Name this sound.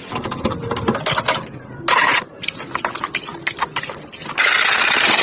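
scrubbing brush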